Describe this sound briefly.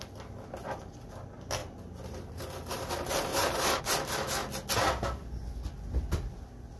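A sticky silk-screen transfer being peeled off a plexiglass surface.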